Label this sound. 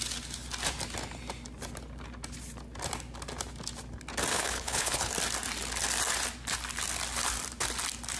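parchment paper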